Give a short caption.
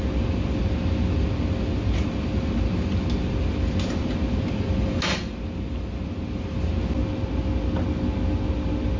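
Light plastic clicks and taps as wires and connectors are slotted into an air conditioner indoor unit's control-board box.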